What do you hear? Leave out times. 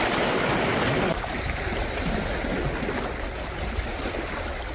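Sea waves washing against a rocky shore, rising and falling in several surges.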